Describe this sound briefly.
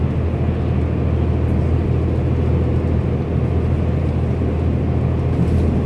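Bus cabin noise at highway speed.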